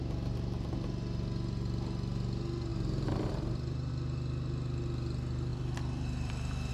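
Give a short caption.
Engine of the machine moving the kennel running steadily, its pitch shifting slightly as it works.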